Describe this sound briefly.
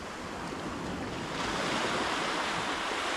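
Small waves washing onto the shore in calm surf.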